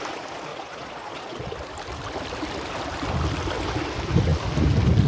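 Shallow muddy water rushing over beach sand in a small runoff channel, a steady even rush, with low irregular rumbling that grows louder from about three seconds in.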